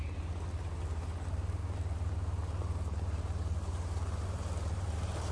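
An off-road vehicle's engine runs steadily as a low, even drone. A rush of noise rises near the end.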